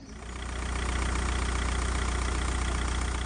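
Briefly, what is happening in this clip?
A motor vehicle's engine running steadily.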